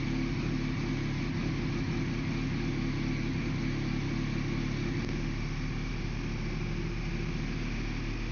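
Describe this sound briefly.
Triumph race motorcycle's engine running steadily on its first start after assembly.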